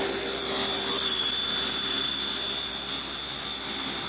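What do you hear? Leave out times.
Rolls-Royce Dart turboprop engines of a Fokker F27 Friendship running with a steady high-pitched whine over a lower hum.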